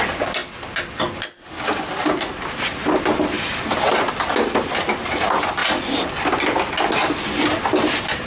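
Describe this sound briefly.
Handling noises of a plastic infant car seat base being set onto a vehicle seat and its LATCH belt being pulled: many short plastic knocks, clicks and rubbing against the upholstery.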